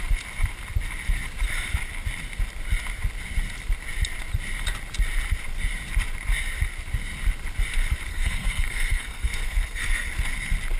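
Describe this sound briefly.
Mountain bike riding over a dirt singletrack: wind rushing over the microphone and the tyres' rumble.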